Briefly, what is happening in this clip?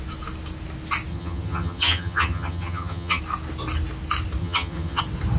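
A person chewing a mouthful of beef tripe and intestines with the mouth close to the microphone.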